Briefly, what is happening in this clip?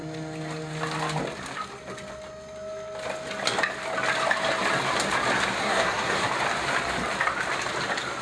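Split firewood sliding and tumbling out of a tipped Saris PK 30 E trailer's mesh box onto a pile.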